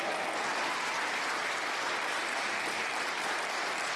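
Crowd applauding steadily, a dense even clapping that neither builds nor fades.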